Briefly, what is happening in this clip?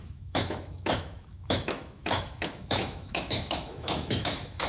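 Hammering.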